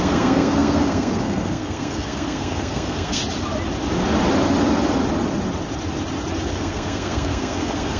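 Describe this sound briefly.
2016 International semi-truck's diesel engine being revved.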